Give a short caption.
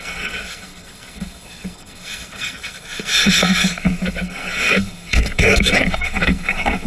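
Close handling noise as clothing and gear rub and rustle against a body-worn camera.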